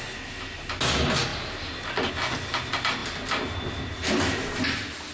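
Elevator car with a folding scissor gate running with a steady low hum. A loud clunk about half a second in is followed by scattered metal clanks and clicks, and the hum dies away near the end as the car comes to a stop at a landing.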